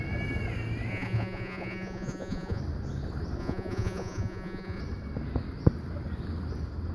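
Green catbird giving its drawn-out, wavering wail, like a baby crying, for about two seconds at the start, with a fainter call about five seconds in. Small birds chirp higher up, and a sharp snap comes about six seconds in.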